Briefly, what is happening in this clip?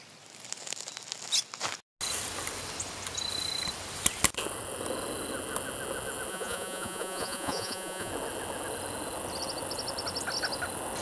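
Wildlife ambience by a muddy pond.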